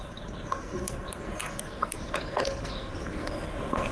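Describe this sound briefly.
Screwdriver driving a screw to refit a strimmer's carburettor.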